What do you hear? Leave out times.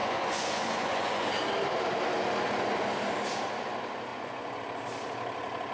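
A 2,500-gallon fire tanker truck on a Spartan chassis, its diesel engine running as it pulls out and drives, with a few short, sharp hisses from its air brakes.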